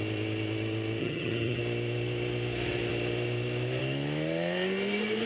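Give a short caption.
BMW S1000R sportbike's inline-four engine running at a steady speed.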